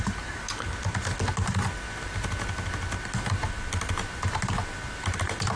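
Typing on a computer keyboard: runs of quick keystrokes, with a lull of about a second roughly two seconds in before the clicking picks up again.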